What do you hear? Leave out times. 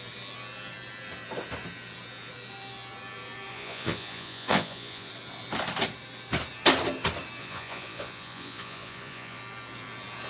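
Electric pet hair clippers buzzing steadily as they shave a dog's belly fur.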